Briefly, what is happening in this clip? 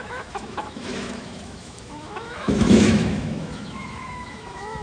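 Chickens clucking, a rooster and hens giving short, repeated calls throughout.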